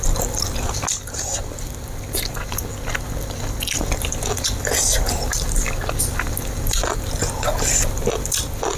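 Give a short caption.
A person chewing and biting fried chicken eaten by hand, close to the microphone, with many short wet smacks and crunchy clicks.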